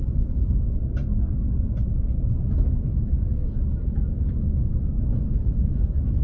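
Steady low rumble of a train, with scattered light clicks and knocks over it.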